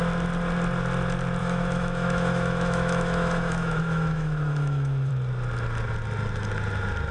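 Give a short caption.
Motorcycle engine at steady cruising revs.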